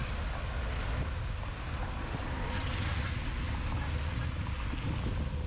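Wind rumbling on the microphone of a handlebar-mounted camera on a moving bicycle, over a steady hiss of tyres on a wet road. The hiss swells briefly about two and a half seconds in.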